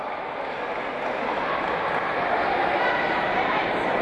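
Crowd noise in an indoor sports hall: many voices blending together, growing gradually louder.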